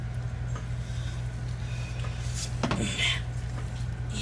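Soft wet squishing and rustling of canned mixed vegetables and rice as gloved hands push them into the armadillo's body cavity, in short bursts over a steady low hum. A brief vocal sound comes near the middle.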